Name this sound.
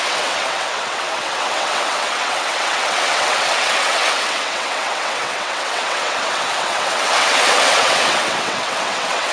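waves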